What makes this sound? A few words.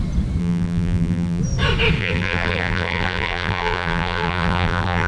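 seabird colony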